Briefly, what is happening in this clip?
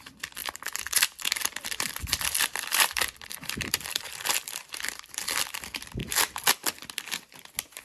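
Plastic wrappers of 2020 Panini Mosaic football-card cello packs crinkling and tearing as they are handled and opened, in crackly bursts with a few short pauses.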